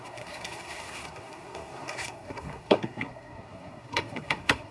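Steady low hum throughout, then a run of sharp clicks and knocks from about halfway in: handling sounds as someone comes back to the counter.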